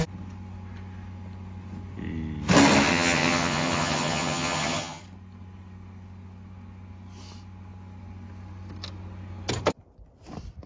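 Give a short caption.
Electric random orbital sander running against the van's painted steel hood, a steady whir over a hiss, with its dust extractor drawing through the hose.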